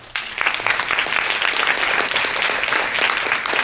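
Audience applause, many people clapping, starting a moment in and going on steadily.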